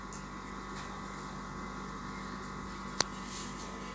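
Steady low electrical hum, with a single sharp click about three seconds in.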